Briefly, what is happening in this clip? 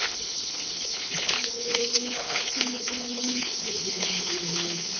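Plastic packaging crinkling in short, sharp rustles, several times, as a new rubber stabilizer bushing is unwrapped by hand, over a steady hiss.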